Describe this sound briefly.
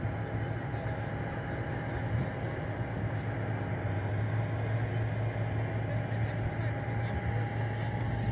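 Diesel engines of crawler bulldozers running as the machines work the dirt.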